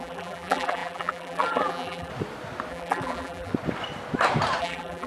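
Tennis rally on a clay court: a ball struck back and forth by rackets, five sharp hits roughly a second apart, with fainter knocks between them.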